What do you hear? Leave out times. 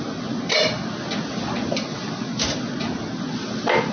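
A few sharp knocks and clinks of cans and kitchen utensils being handled and set down on a countertop.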